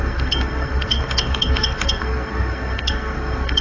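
Keypad buttons of a Netaş mobile phone being pressed in quick succession: about ten faint, short plastic clicks at an uneven pace, over a low steady hum.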